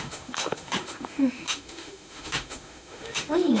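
A handful of short, sharp clicks and knocks at uneven intervals, then a child's voice crying out near the end.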